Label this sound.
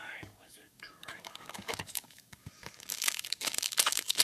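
foil wrapper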